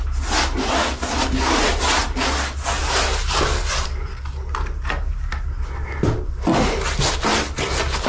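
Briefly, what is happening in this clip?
Bristles of a 3-inch disposable paintbrush scrubbing PVA sealer onto textured drywall in quick back-and-forth strokes.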